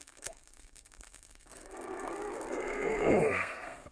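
A man's strained groan of effort that builds from about halfway in and drops sharply in pitch near the end, as he pulls hard on a fastened hook-and-loop strap that holds.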